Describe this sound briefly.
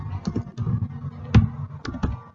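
Typing on a computer keyboard: slow, irregular single key clicks as a word is typed out letter by letter.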